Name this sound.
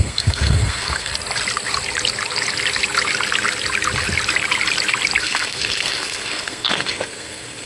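pouring water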